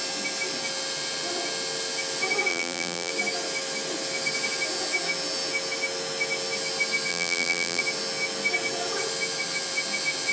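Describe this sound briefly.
MakerPi 3D printer running: a steady fan hiss with a motor whine that comes and goes as the print head moves.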